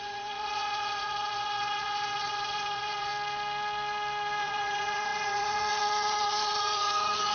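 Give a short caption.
Radio-controlled model airboat's motor and propeller whining at a steady pitch.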